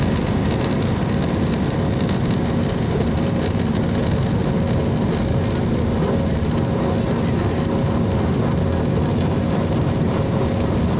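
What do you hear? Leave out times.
Airbus A319's CFM56 turbofans at takeoff thrust, heard inside the cabin over the wing: a loud, steady engine noise with a steady hum through lift-off and the initial climb.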